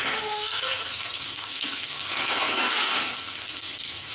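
Sliced onions with green chillies, curry leaves and cumin frying in hot oil, a steady sizzle that swells louder for about a second midway. The onions are fresh in the pan and still raw, being fried until golden as the tempering for poha.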